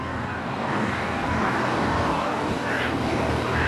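Audi saloon driving slowly up a lane toward the listener, its engine and tyre noise growing steadily louder as it approaches.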